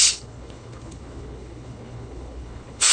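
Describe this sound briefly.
Air station nozzle blowing air at a circuit board, to shift dust off the LCD panel.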